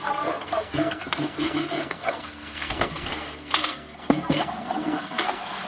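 Water from a garden hose rushing and splashing into metal milk cans as they are rinsed. Metal cans clank against each other and the ground, loudest twice, about three and a half and four and a half seconds in.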